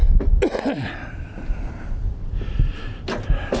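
A man coughing hard in the first second, ending in a short falling throaty sound, followed by heavy breathing over a steady low rumble.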